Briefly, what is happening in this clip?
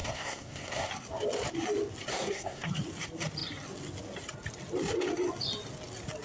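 Dry, gritty red sand-cement chunks being crushed and crumbled by hand, a dense run of crunchy crackles and grainy rustling as the pieces break up and loose grit pours down.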